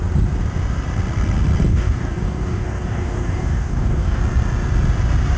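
Helicopter flying at a distance, heard as a faint steady hum over a low rumbling noise.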